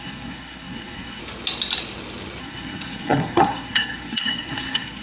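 Metal spoon clinking against a glass jar and a glass salad bowl while scooping mayonnaise onto a salad. Short ringing clinks come about two seconds in and again around four seconds, with two duller knocks in between.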